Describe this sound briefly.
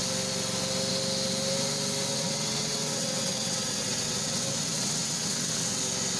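Wood-Mizer LT28 portable band sawmill cutting, the band blade running through a squared log as the saw head is fed along it. A steady engine drone under a high, constant hiss from the blade in the wood, the engine note wavering slightly now and then as the load changes.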